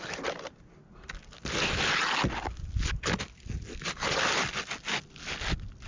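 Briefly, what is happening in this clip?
Asphalt shingles scraping and rustling as gloved hands slide and press them into place around a roof pipe boot, in several swishing strokes.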